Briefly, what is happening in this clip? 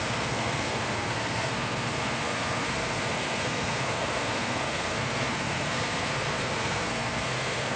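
Aeronca 7AC Champion's four-cylinder piston engine and propeller running steadily in cruise, heard from inside the cockpit together with the rush of the airflow.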